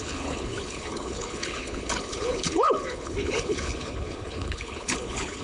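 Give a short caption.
Water from an inflatable shark splash pad's sprinkler jet spraying up and pattering steadily back into the shallow pool, with splashing from feet in the water.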